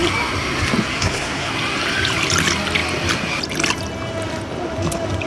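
Water splashing and trickling, with scattered small drips and clicks.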